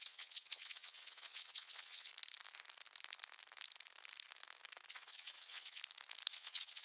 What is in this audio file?
Sound effects > Other
Water dripping [Pee dripping - Cum dripping]
We're seeking contributors!